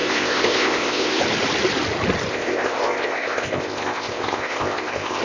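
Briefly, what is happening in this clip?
Swollen floodwater of a river rushing past in a steady roar.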